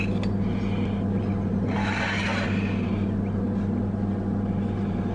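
A ceramic plate sliding across a granite countertop: one short scrape about two seconds in, over a steady low hum.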